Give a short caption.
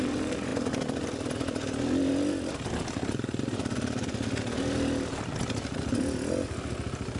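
Dirt bike engine running under throttle on a trail ride, revving up and dropping back repeatedly as the rider works the throttle.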